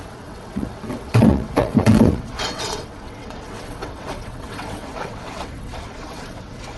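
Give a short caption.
A spoon and fork stirring and tossing spaghetti through a thick egg-and-cream carbonara sauce in a nonstick skillet.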